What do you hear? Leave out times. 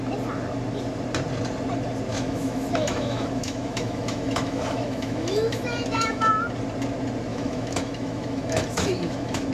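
A steady mechanical hum runs under a child's high voice.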